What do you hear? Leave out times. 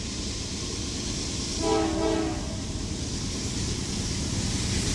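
Diesel freight train approaching and passing.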